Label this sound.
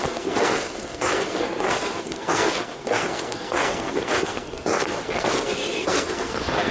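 footsteps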